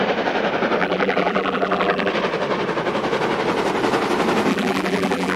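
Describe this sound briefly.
Coaches behind steam locomotive 5224 rolling past close by, their wheels clicking in a regular beat over the rail joints.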